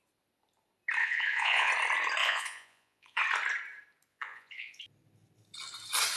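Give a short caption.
Slime squirting out of the necks of squeezed balloons into a glass dish.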